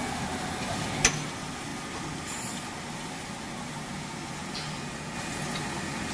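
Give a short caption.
Steel-bar production line with a WXC80S peeling machine and a JY100 straightening machine running: a steady mechanical noise.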